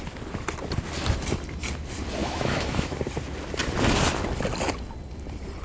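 Small boat drifting at sea: water against the hull with scattered light knocks and clicks, and a louder rush about three and a half seconds in.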